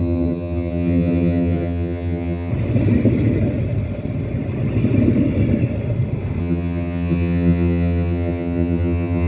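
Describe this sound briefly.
Electric multiple-unit trains passing close by on the track.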